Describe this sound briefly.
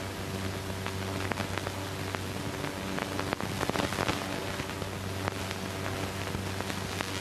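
Steady crackling hiss with a low hum underneath, the surface noise of an old optical film soundtrack.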